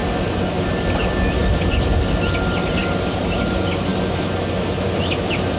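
Outdoor ambience: a steady low rumble with short, faint bird chirps scattered through it.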